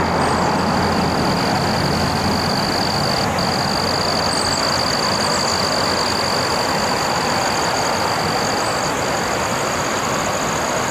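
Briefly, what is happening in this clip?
Road traffic passing.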